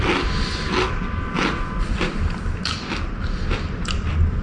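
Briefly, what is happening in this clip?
A person biting into and chewing an Oreo sandwich cookie close to the microphone.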